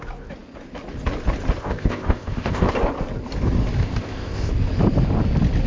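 Wind buffeting the microphone of a mountain bike's point-of-view camera as it rides fast down a dry dirt trail. It is mixed with the rattle and knocks of the bike over the bumps. The rumble grows louder about half a second in as speed picks up.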